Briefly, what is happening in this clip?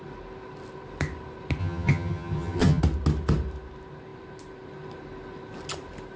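A cat getting down from a chair and moving onto a glass-topped wicker table: a few light knocks.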